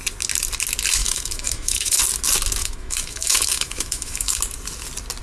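Foil wrapper of a Bowman Draft baseball card pack crinkling and tearing as it is handled and ripped open. A run of sharp crackles, loudest about a half, one and a half and three seconds in.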